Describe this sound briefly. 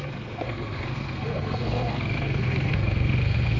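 Small ferry boat's engine running steadily with a low hum.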